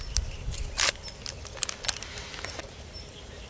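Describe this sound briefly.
Wood campfire crackling with irregular sharp pops as it burns under a camping kettle.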